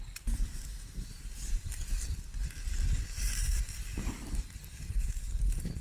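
Campfire hissing with scattered crackles under steak cooking on a small wire grill, over a steady low rumble on the microphone. The hiss swells briefly a little before the middle.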